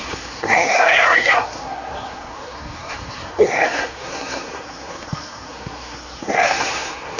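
A man's short, breathy exhalations of effort, twice, about three and a half and six and a half seconds in, against a quiet background.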